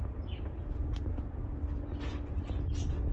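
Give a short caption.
A few faint, short bird chirps over a steady low background rumble.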